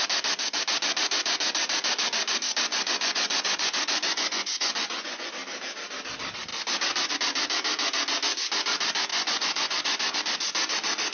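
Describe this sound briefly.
A spirit box sweeping rapidly through radio stations, played through a portable JBL speaker.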